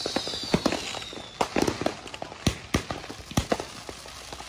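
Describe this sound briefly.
Many fireworks and firecrackers going off together in rapid, continuous popping and banging.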